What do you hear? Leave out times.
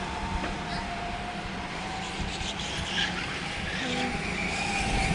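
Several go-kart engines running laps, their pitch rising and falling as the karts pass.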